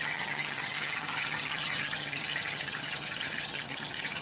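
Hot oil sizzling and crackling steadily around a bread-wrapped ice cream ball deep-frying in a small saucepan, a dense patter of fine pops.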